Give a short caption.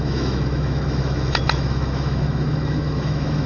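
An engine running steadily at constant speed, a low even hum.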